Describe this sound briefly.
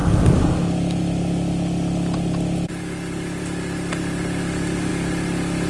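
A small engine running steadily at a constant speed, giving an even drone.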